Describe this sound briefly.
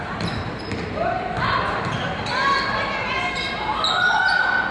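A basketball being dribbled on a hardwood gym floor, with voices calling out on and around the court.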